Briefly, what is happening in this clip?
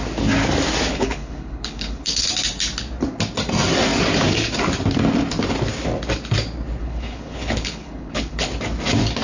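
Irregular knocks, clicks and rustling of objects being handled as a delivery box is opened and unpacked.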